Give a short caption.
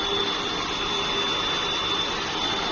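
New Magic NS-5 cold spark machine spraying a fountain of sparks.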